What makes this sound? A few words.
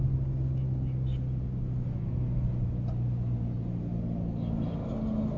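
truck engine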